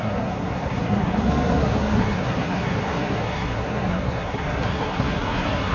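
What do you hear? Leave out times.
Freight train of refrigerated boxcars rolling on the rails, with a steady low engine drone under the rumble of the wheels.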